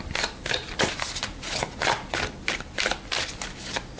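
A deck of tarot cards being shuffled by hand, packets passed from one hand to the other: a faint string of short, irregular card slaps and flicks, about three or four a second.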